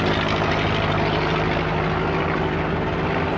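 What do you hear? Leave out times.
Vintage propeller biplane flying past, its piston engine and propeller droning.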